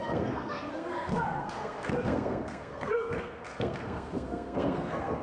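Repeated heavy thuds of wrestlers' bodies striking the canvas of a wrestling ring, with shouting voices in between.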